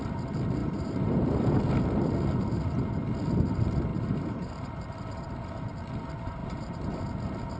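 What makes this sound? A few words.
bicycle riding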